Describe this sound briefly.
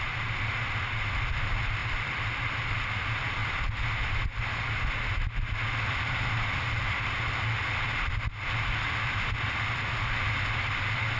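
Steady rush of wind on a GoPro HD camera's microphone, with low tyre rumble from a Scott Scale 10 mountain bike rolling fast downhill on asphalt.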